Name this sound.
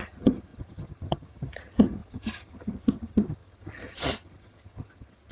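stylus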